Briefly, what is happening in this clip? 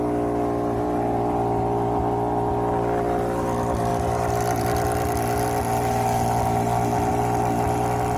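Honda CBX 1000's air-cooled inline-six running through an aftermarket titanium exhaust, blipped sharply several times, each rev rising and falling quickly.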